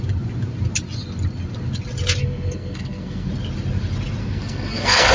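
Steady low rumble of a vehicle on the move, heard from inside the cabin, with a few faint clicks and rattles. A short loud rush of noise comes near the end.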